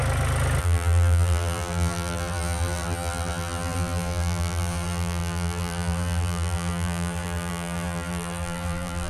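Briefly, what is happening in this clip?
Ford 4610 tractor engine running steadily.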